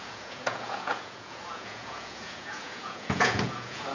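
A few faint clicks of handling, then one short, heavy thump a little over three seconds in: a plastic vacuum flask being put down on a glass-topped table.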